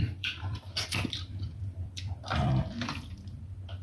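Wet eating sounds of a man gnawing and chewing meat off a cooked animal's jawbone, with a few sharp clicks and smacks in the first second and a short vocal sound near the three-quarter mark.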